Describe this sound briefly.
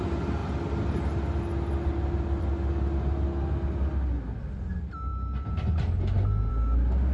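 Caterpillar 434E backhoe loader's diesel engine running under load as it moves and grades soil.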